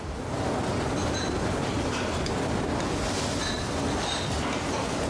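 Lamb ragout simmering in a copper pan as it is stirred: a steady rushing noise that builds over the first second, with a few faint metallic clinks.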